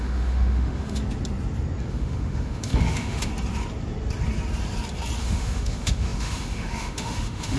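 Steady low rumble of a nearby vehicle engine running, with scattered light metallic clicks and taps of hand tools on a tamper switch's steel mounting bracket from about three seconds in.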